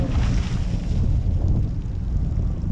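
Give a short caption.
Wind rushing over the microphone mixed with churning wake water, with a boat engine running underneath, as a parasail harness is towed low over the sea.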